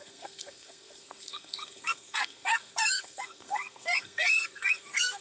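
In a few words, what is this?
puppies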